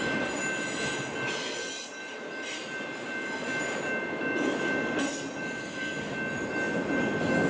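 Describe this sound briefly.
Loaded autorack freight cars rolling past close by: wheels rumbling on the rails with frequent clanks and rattles, over a steady high-pitched wheel squeal.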